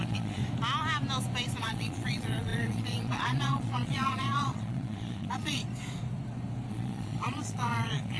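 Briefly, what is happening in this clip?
Steady low hum of refrigerated supermarket meat display cases, with indistinct voices talking on and off in the background.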